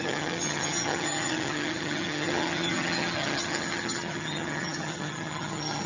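Komatsu PC400-7 excavator's six-cylinder diesel engine running steadily, a constant drone.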